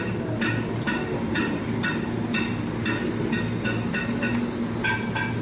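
Engine oil glugging out of a plastic gallon jug into a funnel, air gulping back into the jug about twice a second, the glugs turning lower in pitch near the end.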